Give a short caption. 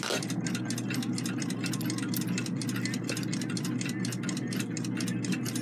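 Small brass and steel clock parts clicking as a dismantled alarm-clock movement is handled.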